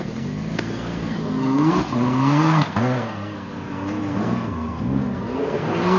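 Spartan electric ATV's motor whining under changing throttle, its pitch rising and falling again and again, with wind and tyre noise from the trail.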